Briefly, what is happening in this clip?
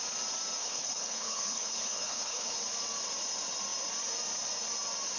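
Krups stand mixer's motor switching on suddenly and running steadily, turning its dough hook through dry flour, salt and yeast, with a high whine that wavers slightly in pitch.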